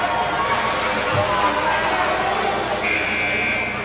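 A basketball scoreboard buzzer sounds once, for just under a second, near the end, over the murmur of crowd voices.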